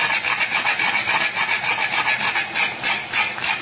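Whole nutmeg being grated on a metal grater: rapid rasping strokes, about eight a second, slowing to a few slower, separate strokes near the end.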